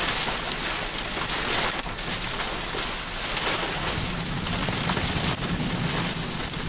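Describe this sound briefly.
Steady rain: a continuous hiss with scattered sharp ticks of drops striking a surface close to the microphone.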